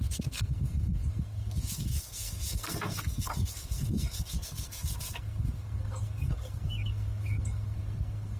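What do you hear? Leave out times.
A small brush scrubbing hardened carbon and old oil off the cylinder and valve area of a Kohler K301 engine, in quick rasping strokes.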